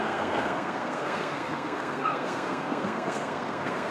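Steady outdoor street background noise, an even hiss like distant traffic, with a few faint brief sounds over it.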